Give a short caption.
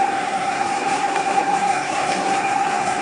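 Milling machine spindle drilling a hole in a small metal part with a small twist drill: a steady high whine throughout.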